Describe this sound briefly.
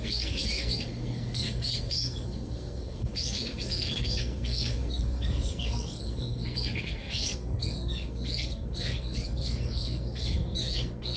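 Small songbirds chirping and twittering throughout, many short high calls overlapping one another, over a low steady hum.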